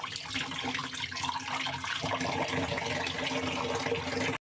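Tap water running and splashing into a steel bowl of rice in a stainless steel sink while the rice is swished by hand to wash it. The sound stops abruptly near the end.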